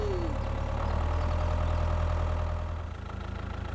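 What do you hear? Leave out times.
Tractor engine sound running steadily at a low, idle-like chug.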